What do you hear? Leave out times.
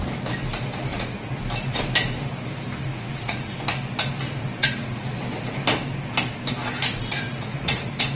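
Metal ladle scraping and clinking against a metal frying pan as sliced onions are stirred in hot oil on the way to golden brown, with a light sizzle. A steady low hum runs underneath.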